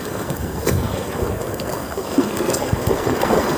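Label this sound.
water splashing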